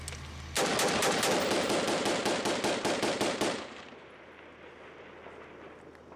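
Close automatic gunfire: starting about half a second in, an even run of about fifteen shots over three seconds, with a short echo after the last. A steady low hum runs under the opening.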